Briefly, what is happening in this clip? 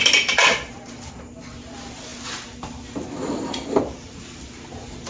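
Knocks and clinks of kitchen items handled on the counter: a wooden rolling pin laid into a wicker basket and a lidded glass canister of dog kibble picked up and set down.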